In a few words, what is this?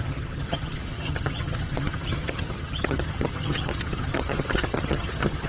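bird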